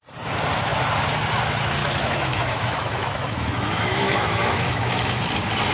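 Quad bike engines running as an ATV drives through a muddy water crossing, with water splashing. The sound cuts out for a split second just under half a second in, then the steady engine noise goes on.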